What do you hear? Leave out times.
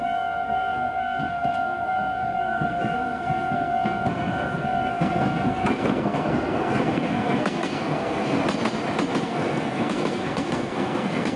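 Japanese level-crossing warning bell ringing, with the red Meitetsu electric train's wheels clattering and rumbling over the rail joints as it passes.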